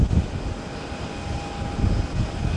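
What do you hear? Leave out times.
Rolls-Royce Trent XWB jet engines of an Airbus A350-900 at takeoff thrust as it climbs away: a steady roar with faint whining tones.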